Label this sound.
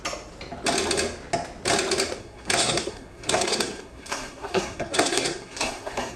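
sewing machine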